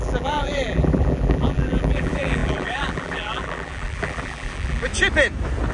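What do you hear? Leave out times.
Steady wind rush and road rumble inside a classic BMW at motorway speed, with wind buffeting through the open driver's window. A man's voice breaks in briefly a few times over the noise.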